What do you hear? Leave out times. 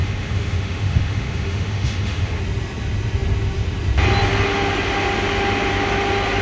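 Inside a regional train carriage: a low rumble.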